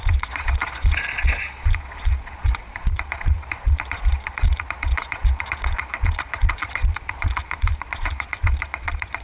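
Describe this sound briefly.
Running footfalls on dry mown grass, jolting a body-worn camera with every stride.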